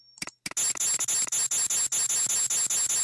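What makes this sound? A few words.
static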